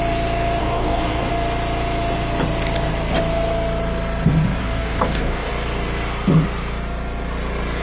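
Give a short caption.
Engine-driven Eastonmade Ultra hydraulic log splitter running steadily with a constant whine while it splits hickory rounds. A few sharp cracks and knocks of the wood splitting and being handled cut through.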